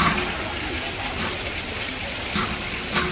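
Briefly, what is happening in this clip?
Knife chopping peeled cassava root into small chunks, a handful of sharp knocks at irregular intervals, over a steady sound of running water.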